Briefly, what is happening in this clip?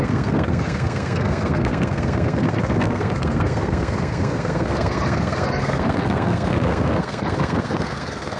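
Helicopter rotor and turbine engine running, loud and steady.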